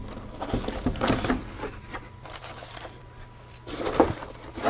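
Intermittent rustling and handling noise as the plastic-bagged runners (sprues) of a plastic model kit are shuffled in their cardboard box: a click at the start, then several short bursts of rustling.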